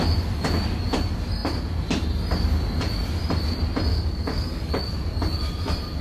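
A skipping rope slapping a concrete floor as a person jumps, in a steady rhythm of about two slaps a second.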